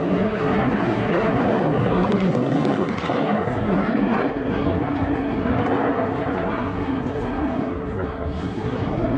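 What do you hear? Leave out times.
Royal Danish Air Force F-16AM Fighting Falcon's Pratt & Whitney F100 turbofan running at high power as the jet manoeuvres overhead: a loud, continuous jet roar.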